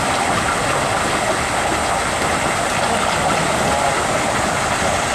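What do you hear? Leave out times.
Steady rush of water pouring from an inlet pipe into a pond.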